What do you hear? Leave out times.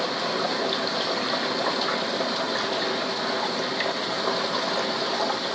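Steady rush of circulating water with a faint steady hum, from a saltwater reef aquarium's pumps and filtration.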